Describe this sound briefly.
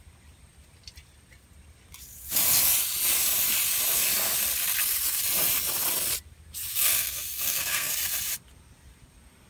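Aerosol spray hissing in bursts.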